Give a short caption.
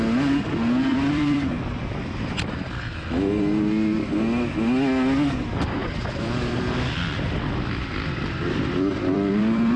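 Dirt bike engine revving up and dropping back again and again as the throttle is opened and closed.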